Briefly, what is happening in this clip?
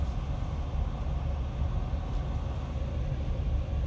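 Steady low rumble of a car driving on a gravel road, heard from inside the cabin: the engine and the tyres on the gravel, with a few faint ticks.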